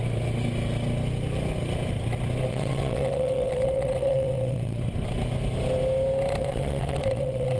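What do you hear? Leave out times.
Kawasaki ER-6n's parallel-twin engine running at steady low revs as the motorcycle is ridden, heard close up from a handlebar-mounted camera.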